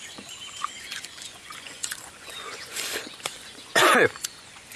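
A man coughs once, short and loud with a falling voiced tone, about four seconds in. Faint scattered clicks and smacks of eating come before it.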